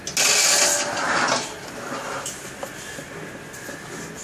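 Wire grill rack scraping and rattling as it is set onto an electric grill's body, a loud scrape of about a second that fades, then a couple of light clicks near the end.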